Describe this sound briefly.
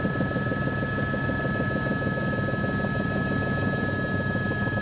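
Helicopter in flight heard from inside the cabin: a steady, loud engine and rotor noise with a constant high whine over it.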